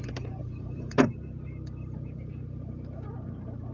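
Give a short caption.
Car engine and wet-road tyre rumble inside the cabin, growing gradually quieter as the car slows. A few sharp clicks and knocks sound over it.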